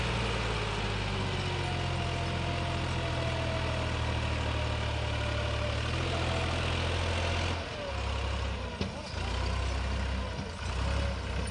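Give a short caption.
Massey Ferguson 260 Turbo tractor's diesel engine working hard, pulling a heavily loaded soil trolley up a dirt slope. Under the steady low engine note a higher whine slides up and down in pitch.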